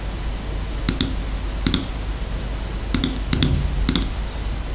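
Clicks of a computer's pointing-device button while editing a video: about eight sharp, irregular clicks, several in quick pairs, as a right-click menu is opened and an item chosen.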